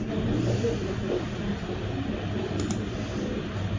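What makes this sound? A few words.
computer clicks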